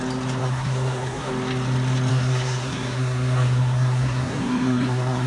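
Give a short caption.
Red zero-turn riding mower's engine running steadily with a low, even drone, getting a little louder as the mower drives closer.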